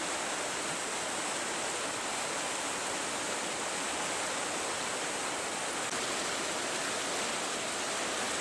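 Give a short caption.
Mountain river running high with spring snowmelt, a steady loud rush of whitewater pouring over boulders.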